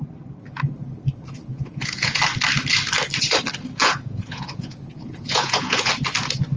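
Foil wrapper of an Upper Deck hockey card pack being torn open and crinkled by hand, in two bursts of crackling a second or two long, about a second apart, with a few small clicks of card handling around them.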